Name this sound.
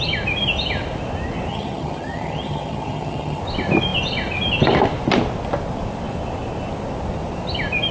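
bird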